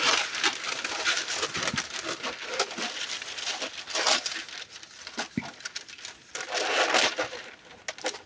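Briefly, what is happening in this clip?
Parchment paper being pulled off its roll and smoothed flat by hand, crinkling and rustling in irregular bursts.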